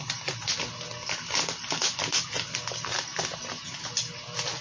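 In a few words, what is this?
plastic bag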